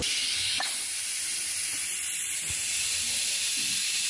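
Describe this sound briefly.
Steam hissing steadily from an aluminium pressure cooker's vent as it cooks on a gas flame. After a short break, metal clicks and knocks as the lid handle is worked to open the cooker.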